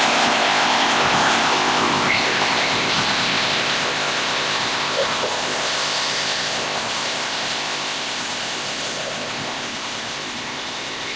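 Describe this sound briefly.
Steady hiss of city traffic on wet roads: tyres running on wet tarmac, with no single vehicle standing out.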